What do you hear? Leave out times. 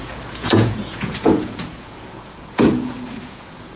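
A door with a metal lever handle being opened: a few sharp clicks and knocks of the latch and door.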